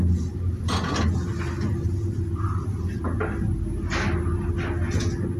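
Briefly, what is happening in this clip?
1961 ZREMB lift car travelling in its shaft: a steady motor hum with a string of clacks and rattles.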